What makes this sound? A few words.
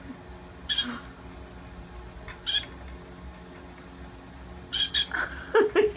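conure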